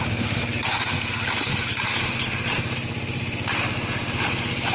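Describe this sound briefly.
A small engine running steadily, with repeated scrapes and clinks of shovels working gravel and wet concrete mix on top of it.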